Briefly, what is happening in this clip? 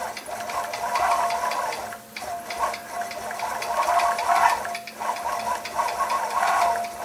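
Gammill longarm quilting machine stitching: a steady motor whine over rapid needle ticking. It eases off and picks up again a few times as the quilter guides the head around a curve.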